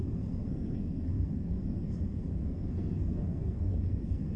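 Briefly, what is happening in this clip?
Steady low rumble of a streetcar running along its rails, heard from inside the car.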